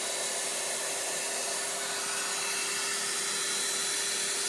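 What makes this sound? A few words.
CNC router spindle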